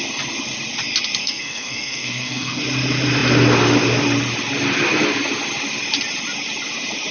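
Oxy-acetylene (carbide) welding torch flame hissing steadily as it melts aluminium scrap in a small can crucible, with a few sharp ticks and a low hum that swells and fades around the middle.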